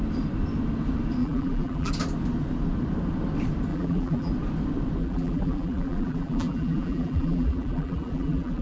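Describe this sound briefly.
Siemens Combino tram running, heard from the driver's cab: a steady rumble of wheels on rails with occasional sharp clicks.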